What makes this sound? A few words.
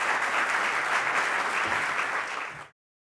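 applause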